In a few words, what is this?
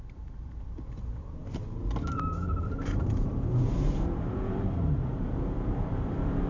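car engine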